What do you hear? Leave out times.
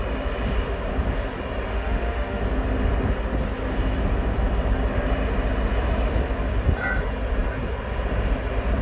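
Steady drone of large engines running.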